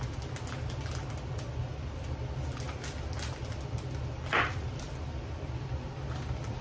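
Small handling noises of kitchen prep: a plastic zip bag crinkling and a spoon working pepper pieces on a plastic cutting board, with one sharp click about four seconds in, over a steady low hum.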